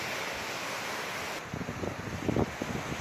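Rough sea breaking on a rocky shore, a steady wash of surf, with wind blowing across the microphone; from about halfway the wind buffets the microphone in gusts.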